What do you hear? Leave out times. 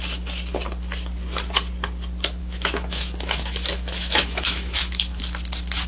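Sheet of folding paper crinkling and crackling as the layers of a paper airplane are creased and tucked with the fingers: scattered, irregular soft crackles and clicks.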